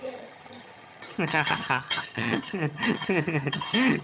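Spoon and fork clinking and scraping on a ceramic dinner plate while eating. Quiet at first; from about a second in, a voice sounds over the clinks.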